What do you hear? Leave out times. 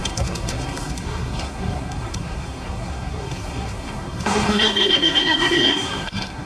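Steady low rumble of a vehicle travelling on the road.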